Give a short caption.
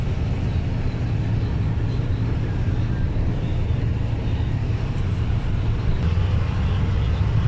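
Bus engine and road noise heard from inside the moving bus's cabin: a steady low rumble.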